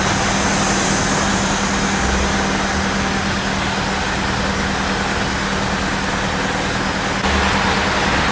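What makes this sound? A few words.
traffic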